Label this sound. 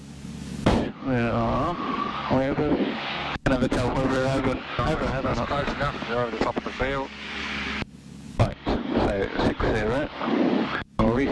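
aircraft radio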